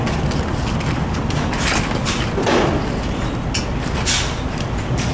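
Metal tongs clinking and scraping on a wire rack as pieces of fried chicken are moved, several sharp clinks spread over a steady low rumble.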